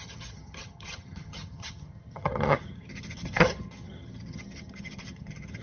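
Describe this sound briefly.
Nail buffer rubbed back and forth over fingernails in quick, scratchy strokes.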